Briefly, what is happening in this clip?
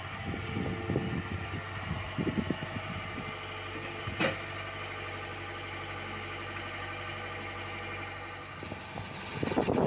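Komatsu PC75US mini excavator's diesel engine running steadily.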